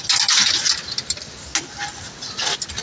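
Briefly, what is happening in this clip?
Fig tree leaves and branches rustling in short bursts as they are pulled and handled to pick from the tree, with sharp clicks and snaps among them.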